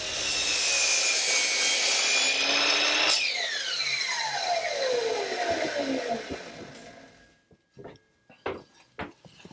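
Miter saw motor running up and cutting through a wooden board for about three seconds, then switched off about three seconds in, its blade whine falling steadily as it spins down over about three seconds. A few short knocks and clatters near the end as the cut pieces are handled.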